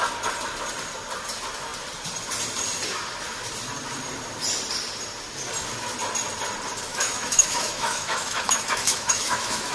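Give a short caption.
English springer spaniel search dog panting rapidly while it works, a fast, uneven run of short breaths.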